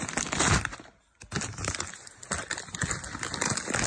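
Crisp packet crinkling and rustling as a hand rummages inside it for a crisp. The rustling breaks off for a moment about a second in, then goes on in smaller crackles.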